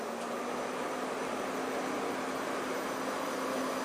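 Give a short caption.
ScotRail Class 334 electric multiple unit running past, its wheels clacking over rail joints in quick groups of beats. After a cut, an electric multiple unit pulls away: its traction motors give a steady hum that turns into a rising whine of several tones climbing together as it accelerates.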